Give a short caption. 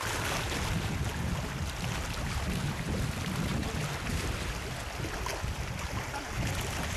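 Wind buffeting the microphone in a steady low rumble, over lake water lapping against a boat.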